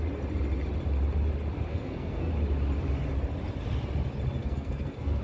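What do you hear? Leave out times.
Busy city-street traffic noise.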